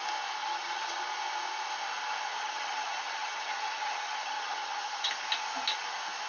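Steady whirring hiss with a faint steady tone from the ARMAR-III humanoid robot's arm drives, in footage sped up four times. A few short light clicks come a little after four and a half seconds in as the cup is set into the dishwasher's wire rack.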